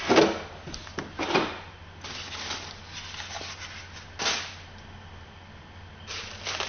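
Cardboard box and styrofoam packing being handled: a few short scrapes and light knocks, with quiet between.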